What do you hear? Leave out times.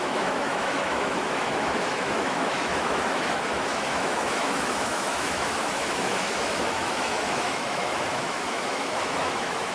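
Osaka Metro Midosuji Line 30000-series subway train pulling out of an underground station and running away into the tunnel. Its wheels and running gear make a steady rushing noise on the track.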